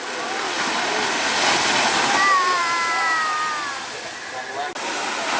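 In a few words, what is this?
ocean waves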